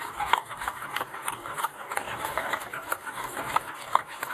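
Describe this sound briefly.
Metal spoon stirring a thick mango pulp and yogurt mixture in a metal bowl: irregular clinks and scrapes of the spoon against the bowl.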